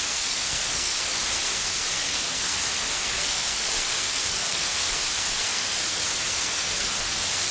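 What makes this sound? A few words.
noise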